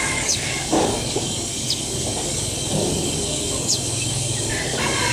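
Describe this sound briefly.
A rooster crowing, over steady outdoor background noise.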